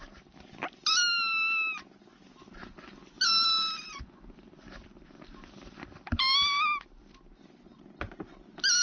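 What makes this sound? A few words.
kitten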